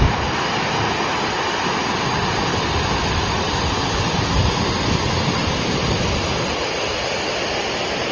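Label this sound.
stream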